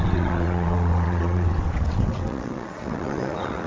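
A steady engine drone with a low hum, easing off a little about three seconds in, with a few short bird chirps above it.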